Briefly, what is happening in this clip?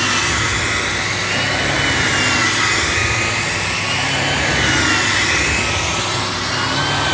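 Miele C3 Complete canister vacuum cleaner running as its floor head is pushed back and forth over carpet: a steady motor whine whose pitch wavers up and down with each stroke.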